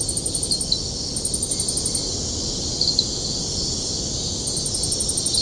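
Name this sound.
insect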